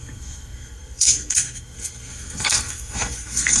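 A few sharp little clicks and rustles from gloved hands handling a small glass medication vial and a plastic spray bottle, the loudest click about a second in and a quick cluster near the end.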